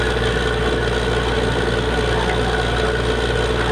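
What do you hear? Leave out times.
Truck-mounted borewell drilling rig running steadily and loudly, its engine holding one even pitch throughout.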